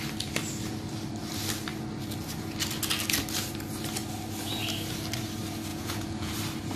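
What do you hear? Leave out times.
Sheets of paper rustling and a plastic ruler clicking lightly as they are handled and laid out by hand, over a steady low hum.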